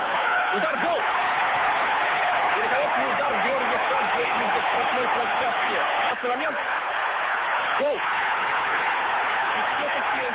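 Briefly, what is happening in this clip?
Football stadium crowd noise from a match broadcast: a steady din of many voices throughout.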